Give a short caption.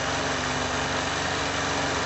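Small single-cylinder air-cooled generator engine running steadily, freshly rebuilt with a new piston and rings.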